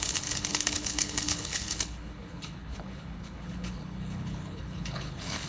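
Electric arc (stick) welding crackling and sputtering as steel bar is welded onto a minibike frame, stopping about two seconds in, after which only a faint low hum and a few ticks remain.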